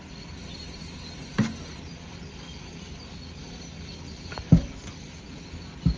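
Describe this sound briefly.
Wire whisk working a thick mix of peanut butter and water in a stainless steel bowl, with four separate knocks of the whisk against the bowl.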